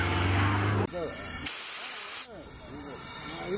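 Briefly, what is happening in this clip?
An open-top jeep's engine runs with a steady low pulse.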